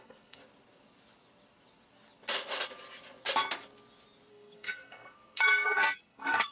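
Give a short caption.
Lodge cast iron Dutch oven lid being handled and set onto the pot: several metal knocks and clanks.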